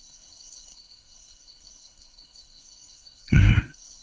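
A faint, steady, high-pitched chirring background, then near the end one short, deep vocal sound from a man.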